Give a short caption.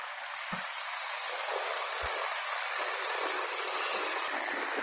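Motorbike engines running while riding along a road, under a steady rush of wind and road noise from the moving ride.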